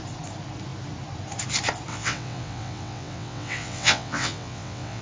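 A stack of paper Panini stickers being flipped through by hand, the top sticker slid off the pile: faint papery slides and flicks in two short clusters, about one and a half seconds in and about four seconds in.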